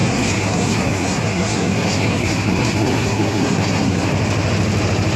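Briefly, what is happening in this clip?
Same tractor's diesel engine running steadily while driving a SIP Šempeter corn picker through the crop, the picker's rollers and chains rattling and clattering as ears are stripped and dropped into its box.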